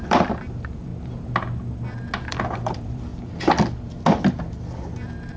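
Hands handling automotive wiring and a small heat-shrink butt connector: a scatter of light clicks and taps, the sharpest about four seconds in, over a faint steady low hum.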